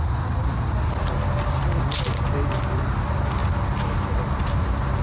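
A steady, high-pitched chorus of insects over a low rumble, with one brief sharp click about two seconds in.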